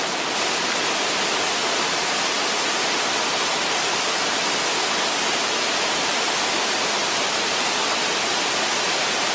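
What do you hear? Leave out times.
Waterfall cascading over rocks: a loud, steady, unbroken rush of falling and splashing water.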